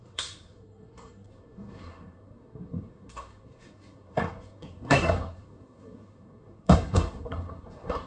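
Kitchen clatter: a knife and other utensils knocking and clinking against dishes as food is prepared, a few separate sharp knocks with the loudest about three quarters of the way in.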